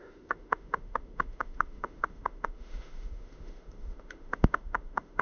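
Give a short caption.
A hunter's squirrel cutting call made with the mouth.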